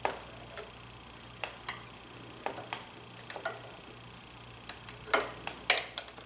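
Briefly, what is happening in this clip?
Irregular small metallic clicks and scrapes of scissor tips catching and slipping on a steel internal snap ring on a planer shaft as they try to compress it. They come in clusters.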